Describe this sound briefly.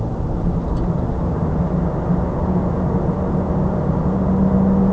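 Scania R580 truck's V8 diesel engine running steadily under load, with tyre and road noise, heard from inside the cab.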